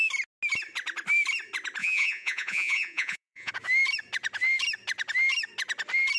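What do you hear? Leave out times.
Grey francolin (teetar) calling.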